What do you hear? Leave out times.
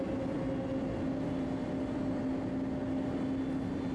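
Cabin noise inside an Airbus A321neo descending on approach: a steady rush of engine and airflow noise with a constant low hum and a fainter higher tone above it.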